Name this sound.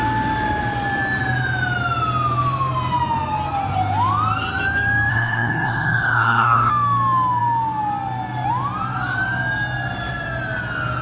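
siren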